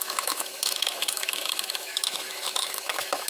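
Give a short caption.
Screwdriver working screws out of a server power supply's sheet-metal cover: a run of quick metal clicks and scrapes, with small screws clinking and the panel being handled.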